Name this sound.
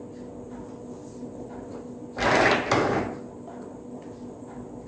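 building blocks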